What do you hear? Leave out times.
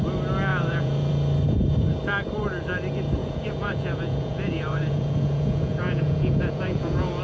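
A vehicle engine running steadily.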